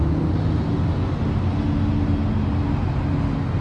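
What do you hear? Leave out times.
Road traffic on a city street: cars and a heavy truck driving past, a steady mix of engine hum and tyre noise.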